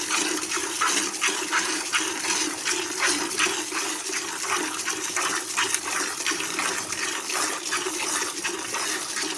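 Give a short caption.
A cow being hand-milked: jets of milk squirting from the teats into a steel pail in a fast, steady run of hissing spurts.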